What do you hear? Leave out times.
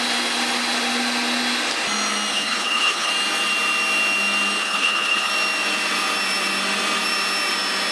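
Ridgid 300 pipe threading power drive running, its electric motor giving a steady hum and whine as it turns steel pipe for reaming and thread cutting.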